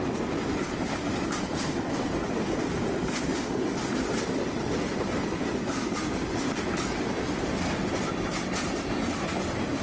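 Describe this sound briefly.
Freight cars of a long CSX mixed freight train rolling past close up. The wheels make a steady loud rumble with frequent clacks over the rail joints.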